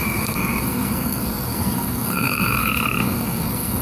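Frogs calling with long, even trills: one lasting just under a second at the start, and another of about a second a little over two seconds in, over a faint steady high-pitched hiss.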